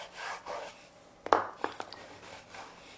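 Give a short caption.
White oil pastel stick rubbed and scratched across sketchbook paper in irregular strokes.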